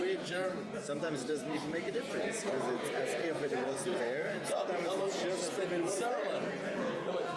Explaining the LS 5 to a friend in a pub in Prague
How many are the fragments that constitute a life in recordings? My friend, a painter, mainly concerned with visual memories, wants to know what the little furry thing in my hand is good for...